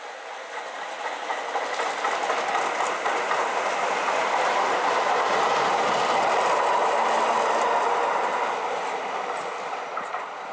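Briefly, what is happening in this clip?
Tyne and Wear Metro electric train approaching and passing close by, its wheels clattering over the rail joints.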